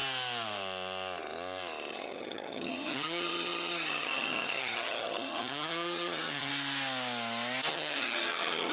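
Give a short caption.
A chainsaw cuts through a palm trunk.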